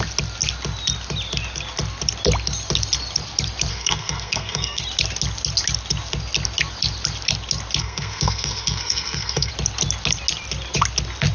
Soundscapes > Nature
Spring water drumming